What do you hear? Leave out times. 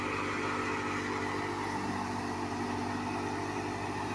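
Tractor-driven grain thresher running steadily, its drum and blower whirring over the drone of the Fiat 640 tractor's diesel engine held at about 1600 rpm.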